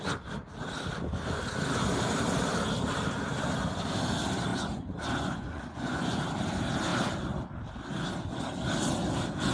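Propane roofing torch burning steadily, its flame heating a glue-down rubber membrane patch to bond it over a roof drain. The steady rush of the flame dips briefly twice near the middle.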